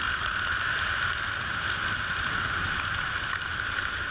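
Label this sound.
wind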